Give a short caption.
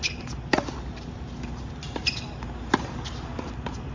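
Tennis rally on a hard court.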